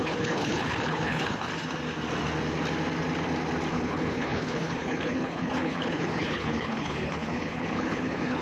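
Caterpillar 953 track loader's diesel engine running steadily. A single knock sounds about a second in.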